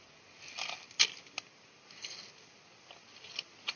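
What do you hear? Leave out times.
About a dozen soft, irregular clicks and ticks: seed grains dropped onto the cardboard of a box bird trap, with small handling noises.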